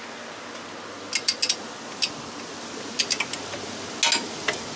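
Light metallic clicks and clinks of a socket wrench being fitted and worked on a brake caliper's bolts: about a dozen sharp, irregularly spaced ticks, some in quick pairs or triplets.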